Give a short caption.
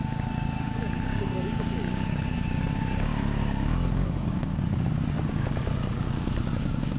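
Trials motorcycle engine running close by at low revs.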